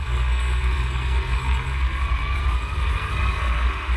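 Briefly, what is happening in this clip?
Ginetta G20 race car engine at speed, its pitch repeatedly rising and dropping back through gear changes over heavy low rumble.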